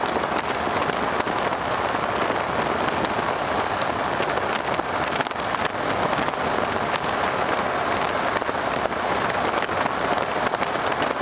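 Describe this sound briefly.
Stearman biplane in flight, heard from the open cockpit: a loud, steady rush of wind mixed with the radial engine's drone, with no let-up.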